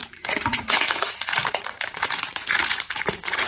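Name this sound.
plastic wrapper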